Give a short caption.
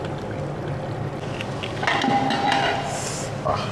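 Earthenware pot and plate clinking and knocking together as they are handled, with a brief ringing tone.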